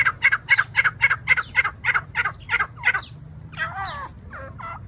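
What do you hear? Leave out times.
Grey francolins calling.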